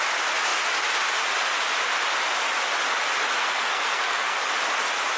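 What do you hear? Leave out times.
Small ocean waves breaking and washing up a sandy beach.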